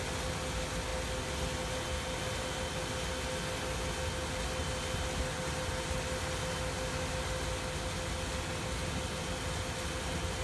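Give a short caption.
Snow melter running steadily: a loud, even rushing noise with a constant hum over it.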